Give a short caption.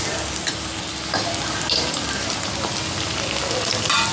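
Potato pieces deep-frying in hot oil in a steel kadai: a steady sizzle with scattered crackles and a few sharper clicks.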